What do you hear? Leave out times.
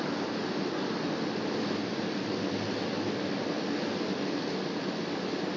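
Twin turboprop engines of a C-27J Spartan military transport running as the aircraft rolls along the airfield, a steady droning rush with no breaks.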